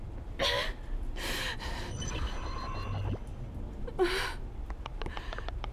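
A woman gasping and sobbing in pain: three sharp breaths with pauses between, then a few faint clicks near the end.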